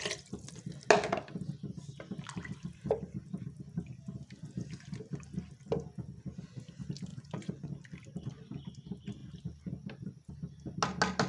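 Water pouring into a steel pot of lentils, ending less than half a second in. A wooden spoon then stirs the lentils in the water, giving scattered knocks against the pot and a quick run of clicks and knocks near the end.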